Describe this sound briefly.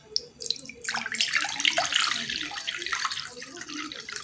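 Water poured from a jug into a glass bowl.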